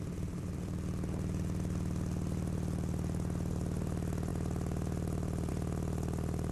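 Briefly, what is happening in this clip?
Harley-Davidson Shovelhead FLH's V-twin engine running at a steady speed.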